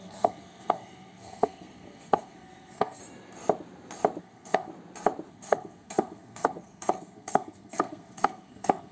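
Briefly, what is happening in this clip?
Handmade chef's knife slicing a red onion on a wooden cutting board, each stroke ending in a sharp knock of the blade on the board. A few slow cuts come first.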